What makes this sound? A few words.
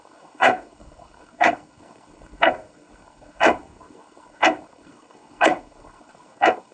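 clock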